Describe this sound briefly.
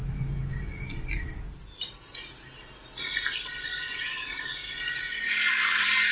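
Electric hand mixer beating wet banana bread batter in a glass bowl.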